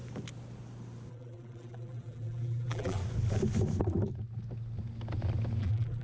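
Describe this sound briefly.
Pedal drive of an Old Town Topwater PDL kayak running under steady pedalling, a steady low hum.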